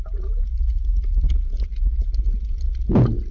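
Underwater sound picked up by a submerged camera: a loud, steady low rumble of moving water with scattered faint clicks, and one brief louder muffled burst about three seconds in.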